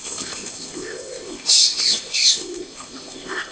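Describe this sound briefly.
Flock of domestic pigeons cooing.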